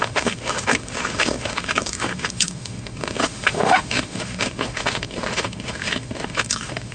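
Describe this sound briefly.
Close-miked chewing of crispy fried chicken: a dense run of sharp crunches and wet chewing, with a few louder crackles standing out.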